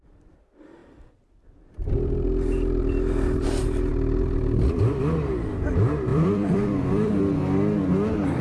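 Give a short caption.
Ski-Doo snowmobile engine under way, its revs rising and falling again and again as the throttle is worked.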